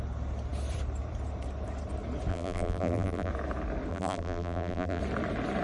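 Fat-tyred electric scooter riding over stone paving: a steady low rumble with a fainter, steady higher hum.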